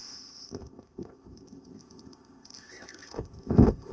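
Spinning reel being cranked against a hooked fish, its gears whirring with a fast ticking. Two heavy knocks come near the end.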